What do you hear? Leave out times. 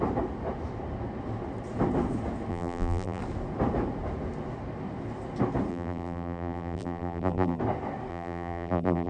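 A JR East E231 series suburban train's motor car running at speed, heard from inside the car: a steady hum with several held tones from its Hitachi IGBT-VVVF traction equipment and motors.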